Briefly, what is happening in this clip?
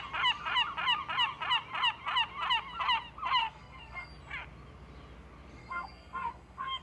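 Gulls calling over and over.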